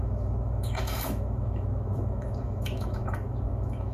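A person drinking Coca-Cola from an aluminium can: one short slurp about a second in, then a few faint clicks, over a steady low hum.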